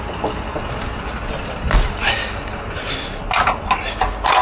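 A vehicle engine runs with a steady low rumble. One sharp, loud knock comes about two seconds in, and a quick run of metallic knocks and rattles follows near the end.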